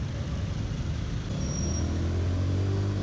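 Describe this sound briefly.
Yamaha Mio Sporty automatic scooter's small single-cylinder engine running in slow city traffic.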